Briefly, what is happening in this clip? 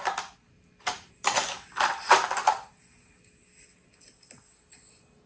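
Handling noises from an eyeshadow palette and makeup brush.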